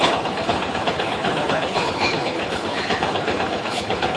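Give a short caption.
Steady street traffic noise: vehicle engines running, with small clicks and knocks here and there.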